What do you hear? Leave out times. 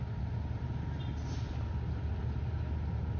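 A steady low engine rumble.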